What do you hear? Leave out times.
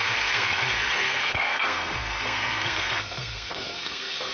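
Sliced Jerusalem artichokes sizzling as they hit hot oil in an iron karahi and are stirred.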